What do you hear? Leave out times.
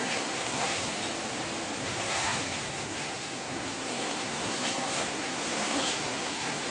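Electric arc welding on a steel gate frame: the arc gives a loud, steady, dense hiss with no break.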